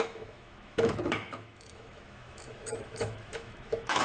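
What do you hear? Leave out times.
Metal clinks and clicks of a steel spark plug socket and extension being fitted onto a lawn mower engine's spark plug.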